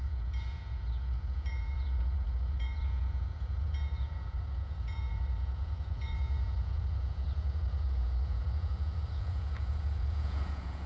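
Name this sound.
freight train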